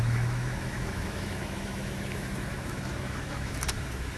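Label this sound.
vehicle engine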